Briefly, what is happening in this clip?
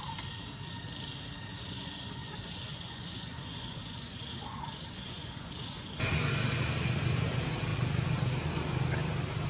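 Outdoor ambience: a steady high insect drone over a low rumble, with a few faint short chirps.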